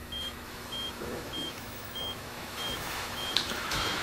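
Hospital patient monitor beeping faintly in time with the heartbeat: short high beeps, about three every two seconds, over a quiet room hum. A faint tap sounds about three and a half seconds in.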